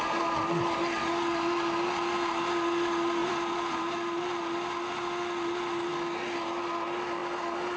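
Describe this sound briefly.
Countertop blender running steadily, its motor puréeing carrots, celery and water into a vegetable smoothie.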